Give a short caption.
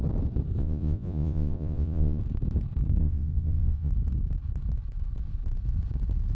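Wind rushing over the camera microphone as a road bike descends at speed, a steady low rumble.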